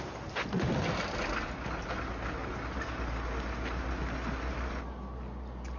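A heavy van door slams shut about half a second in, over a steady low rumble. The higher sounds drop away near the end.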